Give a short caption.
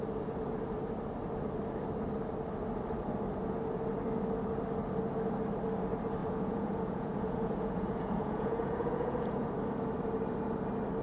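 Steady mechanical drone with a constant low hum that does not change.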